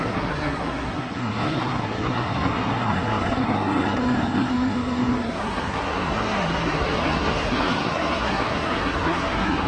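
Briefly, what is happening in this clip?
Street traffic with an Alexander Dennis Dart SLF single-deck diesel bus running as it drives past.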